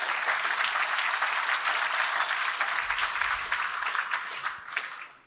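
An audience applauding: many hands clapping together in a steady patter that fades away near the end.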